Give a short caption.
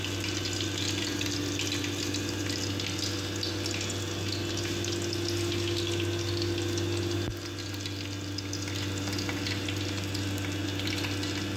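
Grouper frying in shallow oil in a nonstick pan, sizzling and crackling throughout over a steady low hum.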